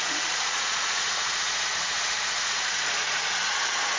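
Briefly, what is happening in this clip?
Tractor engine with a blown head gasket running.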